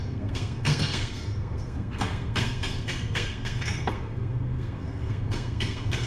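Kitchen knife chopping fresh green herbs on a cutting board: a run of quick, uneven knocks, about two to three a second, over a steady low hum.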